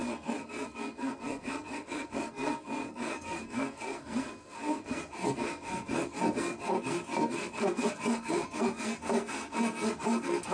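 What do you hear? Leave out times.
Japanese pull saw cutting through a wooden block held in a vise, with fast, even back-and-forth strokes.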